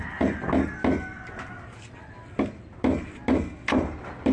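Hammer blows on wooden framing: four quick strikes, a pause of about a second and a half, then a steady run of strikes about two a second.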